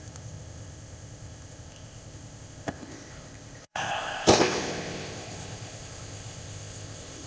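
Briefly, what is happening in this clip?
Steady low background hum with scattered sharp knocks and clicks.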